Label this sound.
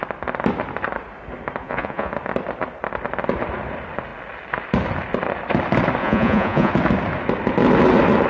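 bangs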